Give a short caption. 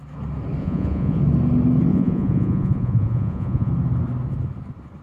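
A motor vehicle passing close by.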